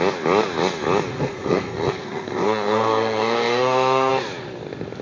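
Small engine of a radio-controlled model boat, heard from the bank, revving up and down several times in quick succession, then holding a steady high pitch for about two seconds before easing off near the end.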